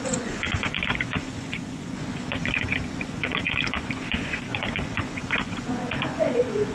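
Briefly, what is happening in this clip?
Computer keyboard typing, faint, in several short runs of quick key clicks, over a faint steady hum.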